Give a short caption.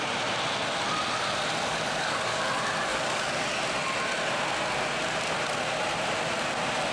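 O-scale model trains running on three-rail track: a steady rolling rumble and hiss of wheels and motors.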